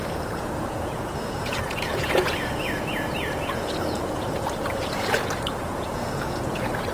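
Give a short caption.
Water sloshing and swirling around a person's legs as he wades slowly through a shallow, cold swamp.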